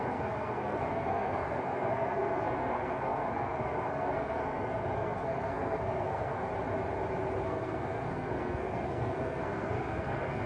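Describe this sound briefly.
Running noise of a BEML-built Mumbai Metro train heard from inside the coach: a steady rumble with a faint motor whine.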